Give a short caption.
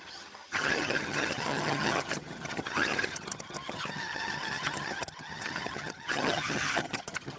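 Motor and gear whine of an HSP radio-controlled car, rising and falling with the throttle, with the tyres crunching over dirt, heard from a camera mounted on the car. The whine drops off briefly several times as the throttle is let off.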